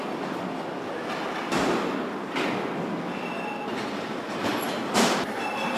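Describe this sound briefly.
Car assembly-line factory noise.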